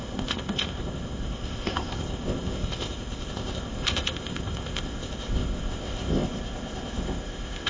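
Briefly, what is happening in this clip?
A steady low machine hum.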